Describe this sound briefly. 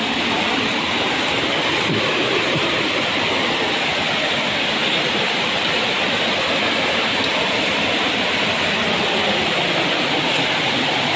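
Waterfall cascading over rock into a pool: a steady, even rush of falling water.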